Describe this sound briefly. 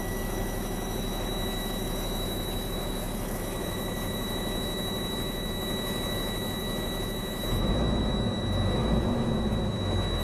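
Freightliner M2 106 truck's diesel engine started from the cab.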